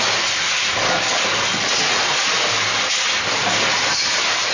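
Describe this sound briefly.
A loud, steady wall of amplified noise from a live stage performance.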